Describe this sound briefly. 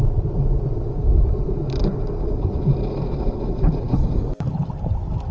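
Muffled underwater rumble and water noise picked up by a GoPro camera underwater.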